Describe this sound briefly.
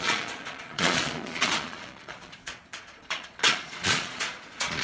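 Irregular knocks, clanks and scraping of wheelbarrow parts and hand tools being handled and fitted together during assembly.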